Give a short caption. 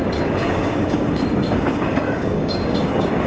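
Double-stack intermodal freight train's cars rolling past close by at speed: a loud, steady rumble and rattle of steel wheels on the rails, with no break.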